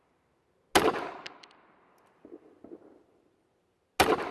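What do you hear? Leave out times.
Bersa Thunder .380 ACP pistol being fired in slow, deliberate single shots.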